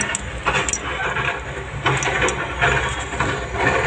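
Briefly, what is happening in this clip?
Irregular metallic clinks and clicks of hand tools and bolts as the timing-cover bolts on an excavator's diesel engine are fitted and tightened with a ratchet wrench, over a steady low hum.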